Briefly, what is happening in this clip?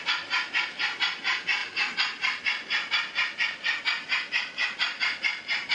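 Steam locomotive chuffing from a moving sound-fitted model steam locomotive.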